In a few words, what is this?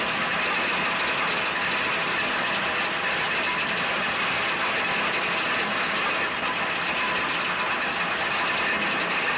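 anchor chain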